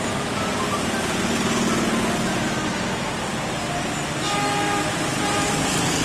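Dense street traffic of motorcycles and cars passing close by, a steady loud roar mixed with the engine of a CC201 diesel locomotive moving along the street-running track behind them. Short horn tones sound about four and a half seconds in.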